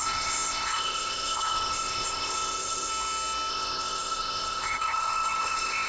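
CNC milling machine running with a steady whine of several tones. From about five seconds in, an end mill cuts into a metal block under a flood of coolant.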